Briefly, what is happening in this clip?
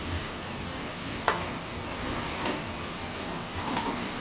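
Steady fizzing hiss of an HHO electrolysis cell making gas.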